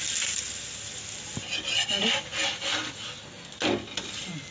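Flat steel spatula scraping and tapping on a hot tawa while a paratha is flipped and pressed, over a soft sizzle of frying. A sharp metal clack about four seconds in is the loudest sound.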